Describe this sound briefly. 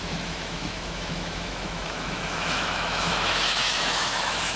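Steady heavy rain falling on a wet road, with the swelling hiss of vehicle tyres driving through standing water.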